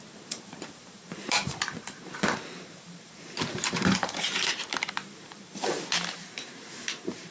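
Hands handling a phone and a small plastic USB device with its cable: scattered light clicks and rustles, busiest a little before the middle and again shortly after.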